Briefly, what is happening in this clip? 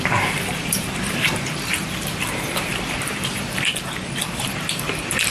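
Two people eating rice and fish curry with their hands from metal plates: scattered wet mouth clicks and chewing smacks, with fingers squishing and mixing rice on the plates, over a low steady hum.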